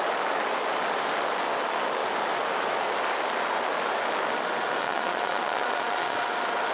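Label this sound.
drone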